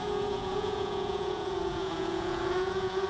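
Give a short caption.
ZMR250 racing quadcopter's four RCTimer 2300 kV brushless motors spinning 5x3 propellers, heard from the onboard camera.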